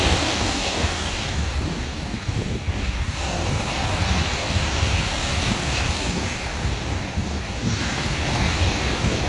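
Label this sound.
waves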